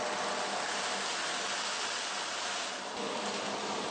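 Breeze Evo upright vacuum cleaner running steadily, a rush of air over a low hum, as it sucks spilled salt off a tiled floor.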